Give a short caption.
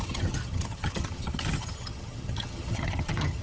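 A cat moving and rubbing right up against the camera: irregular soft clicks and rustles of fur and handling on the microphone.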